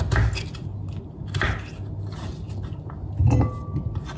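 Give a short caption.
Kitchen knife slicing raw potatoes on a wooden cutting board.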